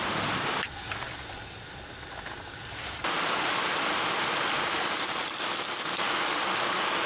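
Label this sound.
frying pan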